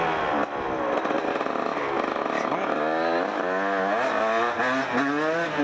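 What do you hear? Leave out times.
1994 Kawasaki KX 125's single-cylinder two-stroke engine under way.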